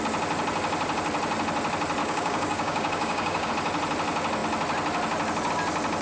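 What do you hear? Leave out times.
MAKTANI MT212 husk-free rice huller running steadily while milling paddy, a loud, fast, even rattling drone from its motor and milling rotor as white rice pours out of the chute.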